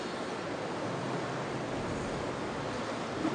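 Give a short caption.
Rough sea water rushing and breaking, with wind buffeting the microphone: a steady rushing noise that swells slightly.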